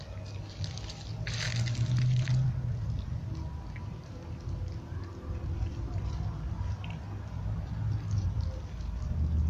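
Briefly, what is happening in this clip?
A small dog chewing and crunching a fish, with scattered wet clicks and crunches throughout. A low rumble runs in the background.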